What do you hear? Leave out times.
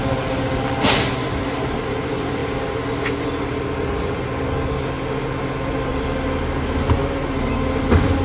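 Iveco side-loader garbage truck's diesel engine running steadily.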